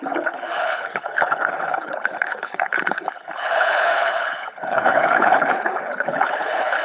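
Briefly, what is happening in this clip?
Scuba diver breathing through a regulator underwater.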